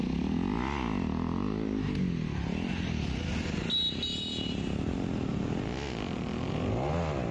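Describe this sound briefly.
Motorcycle engine accelerating on the road.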